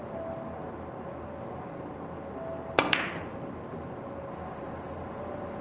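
A three-cushion billiard shot: two sharp clicks in quick succession about halfway through, the cue tip striking the cue ball and the ball clicking off another ball, the second click ringing briefly.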